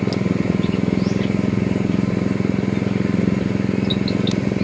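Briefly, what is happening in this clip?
A small engine running steadily at a constant speed: a low, even hum with a fast regular pulse.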